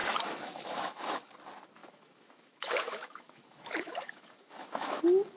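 Lake water lapping and sloshing against the rocks at the shoreline in irregular bursts.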